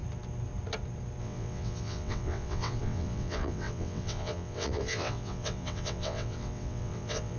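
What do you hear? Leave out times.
Scattered metallic clicks and taps of hand tools on the starter solenoid's terminal nuts.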